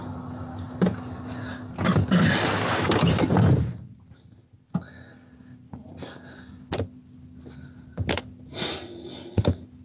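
Someone climbing into the cab of a Fiat Ducato van, with a few loud knocks and rustles, and the cab door shutting about three and a half seconds in, which cuts off the outside noise. A few light clicks and knocks follow in the quiet cab.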